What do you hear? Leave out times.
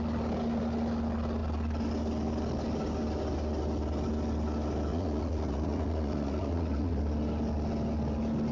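Piper Pacer PA-22's 180 hp four-cylinder engine and propeller in cruise, heard inside the cabin as a loud, steady drone.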